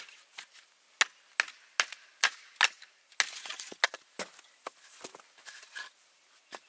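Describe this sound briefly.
Firewood being split into kindling on a wooden chopping block: a long series of sharp wooden knocks and cracks at an uneven pace, some coming in quick runs.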